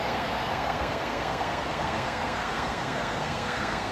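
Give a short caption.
Steady rushing noise of a diesel-hauled passenger train pulling away into the distance, fading slowly.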